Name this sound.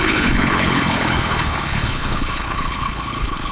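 dirt bike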